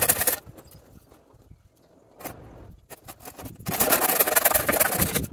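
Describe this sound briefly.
Coarse-toothed hand saw cutting through a spruce Christmas tree's trunk and branches in three bouts of rapid strokes, with short pauses between.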